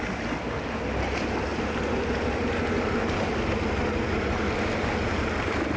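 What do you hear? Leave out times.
Long-tail boat engine running steadily close by, over water sloshing and wind noise on the microphone.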